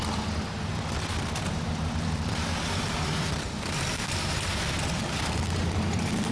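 Heavy engine idling with a low, steady rumble, growing louder about five and a half seconds in.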